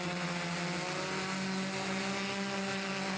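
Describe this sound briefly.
Y6 multirotor drone's electric motors and propellers running in flight, heard from on board: a steady whine whose pitch wavers slightly up and down as the throttle changes.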